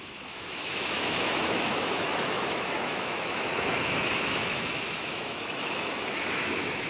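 Ocean surf washing onto a beach, a steady rushing wash that swells about half a second in and ebbs and rises slowly.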